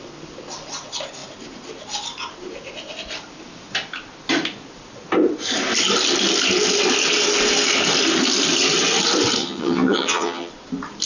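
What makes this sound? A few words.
water tap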